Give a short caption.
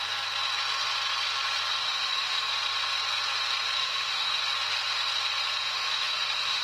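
Benchtop mini milling machine switched on.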